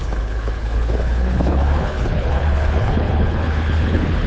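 Off-road 4x4 driving on a trail: its engine and drivetrain make a steady low rumble over tyre and road noise, growing a little louder about a second in.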